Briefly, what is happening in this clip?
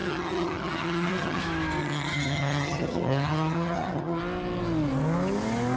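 A car engine held at high revs during a burnout, tyres spinning and squealing.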